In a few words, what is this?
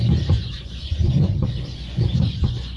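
brake pedal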